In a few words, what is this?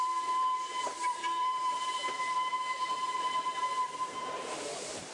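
steam whistle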